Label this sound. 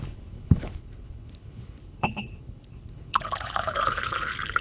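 liquid pouring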